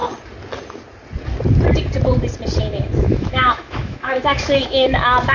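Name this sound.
speech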